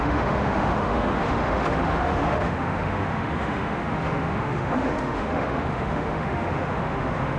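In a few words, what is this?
ambient noise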